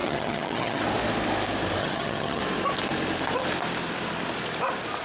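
Cars rolling slowly along a dirt track, tyres crunching on the loose surface with a low engine hum that fades about two and a half seconds in. Several short sharp sounds follow near the end.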